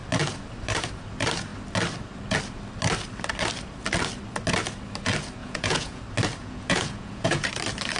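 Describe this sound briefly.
Wire balloon whisk beating a thick cream mixture by hand in a plastic bowl.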